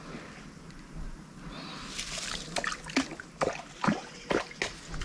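Water sloshing and dripping, with a quick run of about five sharp slaps in the second half.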